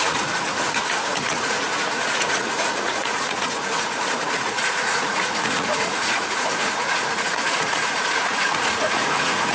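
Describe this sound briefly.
A 7.25-inch gauge miniature railway train running along the track, with frequent clicks of the wheels over the rail joints.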